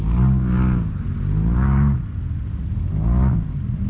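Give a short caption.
Volkswagen sand rail's engine running, its pitch rising and falling again and again as it is driven and the throttle is worked unevenly.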